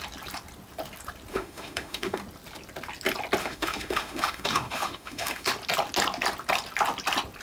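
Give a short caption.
Dogs eating wet chicken and cabbage from bowls.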